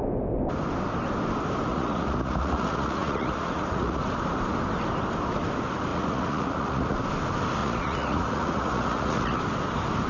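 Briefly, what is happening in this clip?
Rushing whitewater of a river rapid around a kayak, a loud, steady noise.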